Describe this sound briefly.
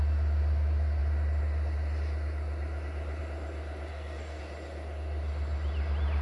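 Railway train sound.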